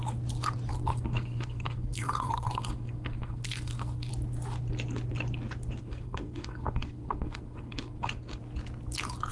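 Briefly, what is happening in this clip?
Close-miked chewing of soft-baked protein cookies: bites, crumbly crunches and wet mouth sounds come irregularly, with a few louder crunches scattered through.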